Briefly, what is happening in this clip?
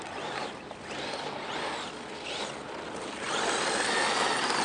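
Brushless electric RC monster truck (41,000 RPM brushless motor) driving on dirt and gravel: a high motor whine glides up and down in pitch with the throttle, along with gravel noise and a few sharp knocks.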